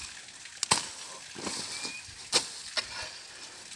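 A large, wide-bladed hoe chopping into grassy soil to clear weeds: a few sharp strikes, roughly a second apart.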